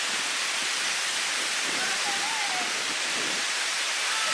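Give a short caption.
Cascade waterfall pouring over stepped rock ledges close to the microphone: a steady, loud rush of water.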